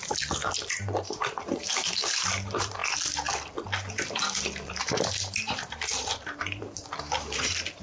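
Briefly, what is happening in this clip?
Close-miked eating of oven-roasted chicken wings.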